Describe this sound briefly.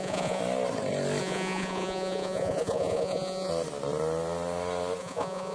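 WSK 125's two-stroke single-cylinder engine running under load, revving up and down as the bike rides over rough ground.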